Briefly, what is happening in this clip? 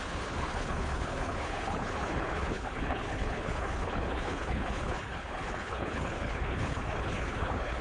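Bus terminal traffic noise: bus engines running with a steady low rumble under a constant wash of traffic sound.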